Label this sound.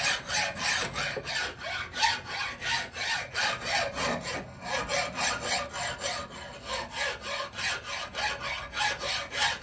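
file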